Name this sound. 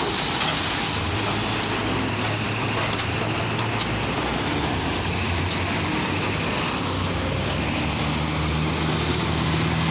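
dump truck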